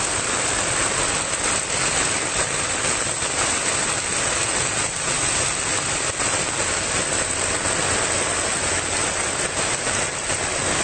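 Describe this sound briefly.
Heavy typhoon rain pouring down onto a road, a steady loud hiss.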